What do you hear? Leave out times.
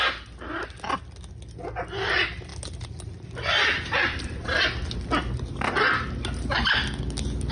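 Macaws squawking with harsh, raspy calls.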